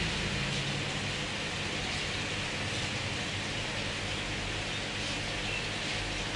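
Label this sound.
vehicle horn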